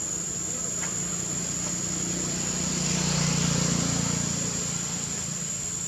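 A distant engine hum that swells to its loudest about three to four seconds in and then fades, like a vehicle passing, over a steady high-pitched whine.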